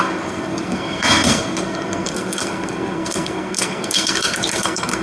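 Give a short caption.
Scattered clinks of metal cutlery against ceramic mugs and dishes.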